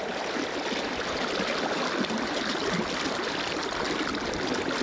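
Steady rush of the Yoshino River's current flowing past.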